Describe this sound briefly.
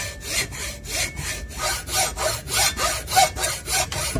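A pencil scratches on a jackfruit-wood handle blank.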